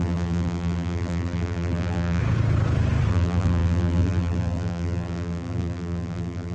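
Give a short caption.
Steady low rumbling outdoor background noise, with no distinct events.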